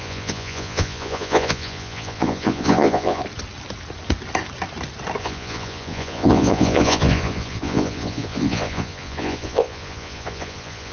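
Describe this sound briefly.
Sharp plastic clicks, knocks and rattles of toy mini trash bins being grabbed, lifted and emptied into a plastic wastebasket.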